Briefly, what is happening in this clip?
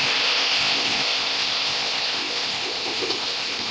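Spice paste (masala) frying in oil in a kadai, a steady sizzle.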